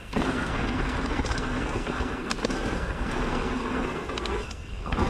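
Mountain bike descending rough trail: a steady rush of wind on the camera mic with the bike's tyres and frame rattling over the ground, the noise dropping briefly at the start and again near the end.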